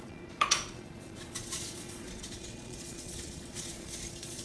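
A few light clicks, the sharpest about half a second in, then the faint fine rattle of adobo seasoning being shaken from its shaker onto food on aluminum foil. A steady low hum runs underneath.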